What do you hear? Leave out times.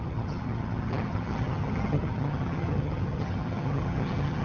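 Caterpillar demolition excavator's diesel engine running with a steady low drone, working under load as its long-reach arm tears into a multi-storey house. Scattered crunching and clatter of breaking masonry and debris.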